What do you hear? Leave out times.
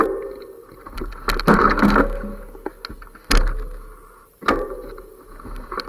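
Bicycle ridden along a bumpy forest dirt trail.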